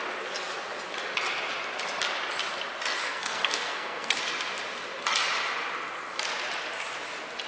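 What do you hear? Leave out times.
Ice hockey play on a rink: skate blades scraping the ice, with many sharp clacks and knocks of sticks and puck.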